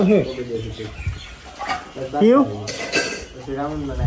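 Wordless voice sounds from the family group, including a quick rising squeal about two and a half seconds in. A brief clatter follows about three seconds in.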